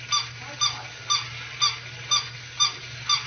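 Grey plush toy kitten, a battery-operated toy, giving short high squeaks evenly about twice a second, over a steady low hum.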